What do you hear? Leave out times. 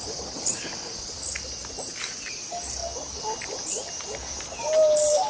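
Outdoor forest ambience: scattered short bird calls over a steady high hiss, with soft footsteps.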